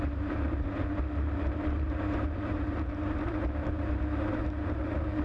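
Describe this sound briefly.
Racing hydroplane's engine running flat out at a steady high speed, heard from onboard. Its pitch wavers slightly over a heavy low rumble.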